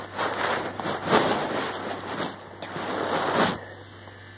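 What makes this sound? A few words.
rustling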